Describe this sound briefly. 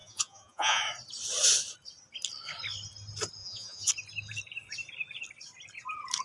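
Close-up eating sounds, wet chewing and lip smacks, of someone eating grilled fish by hand, with birds chirping in short calls throughout.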